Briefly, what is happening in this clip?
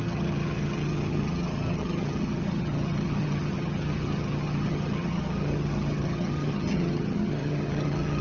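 Craftsman M130 push mower's 159 cc single-cylinder OHV engine running steadily at cutting speed while the blade mows grass, with the deck set at its lowest height.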